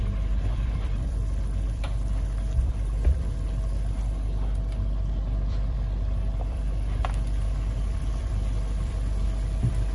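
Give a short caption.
Steady low machine hum with a few scattered clicks and soft knocks from food and utensils being handled at a pot on the stove.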